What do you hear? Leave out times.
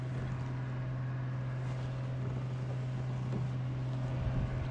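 A boat motor running with a steady low hum.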